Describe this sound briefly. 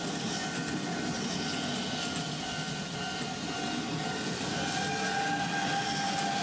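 Hanshin 5500 series electric commuter train passing close by, its wheels and running gear rumbling steadily on the track, with a level-crossing alarm ringing over it in steady tones.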